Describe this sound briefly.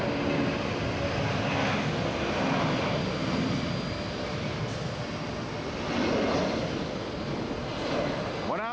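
Jet airliner engines at takeoff power during the takeoff roll.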